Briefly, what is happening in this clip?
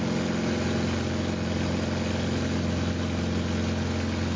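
Light single-engine piston airplane's engine and propeller at takeoff power during the takeoff and climb, heard from inside the cockpit.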